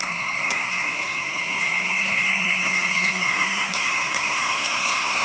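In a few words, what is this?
model train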